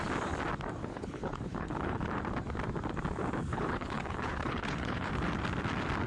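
Steady wind buffeting on the microphone of a camera moving along the road, with the low running noise of a vehicle underneath.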